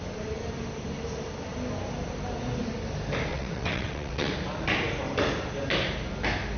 Cra., Medellín, Antioquia, Colombia - Ambiente Baño UdeM
Nombre: Ambiente baño UdeM
Hora: 11:00 am
Coordenadas: 6°13'55.5"N 75°36'45.0"W
Dirección: Cra. 89 ##30d-16, Medellín, Antioquia UdeM Bloque 10
Descripción: Sonido de un baño de la universidad de medellin de la facultad de comunicaciones
Sonido tónico: Se escucha constantemente sonidos de agua pueden venir de la canilla o de los inodoros, puertas y personas caminando
Sonido sonoro: Se escucha aveces como cierres de bolsos, secandose las manos.
Tiempo: 3:00 min
Grabado por Stiven Lopez Villa, Juan José González, Isabel Mendoza, Manuela Gallego
27 September 2021, 11:00